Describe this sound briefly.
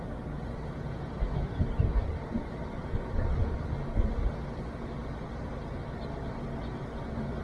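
Steady low mechanical hum with faint steady tones, broken now and then by brief low rumbles.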